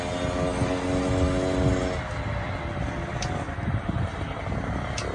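Kawasaki KX65 two-stroke dirt bike engine running at a steady pitch, then fading out about two seconds in as the bike rides off into the distance.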